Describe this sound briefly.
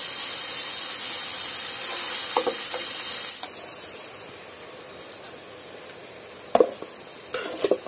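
Cooking sounds from pots and pans.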